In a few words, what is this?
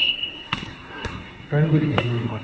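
whistle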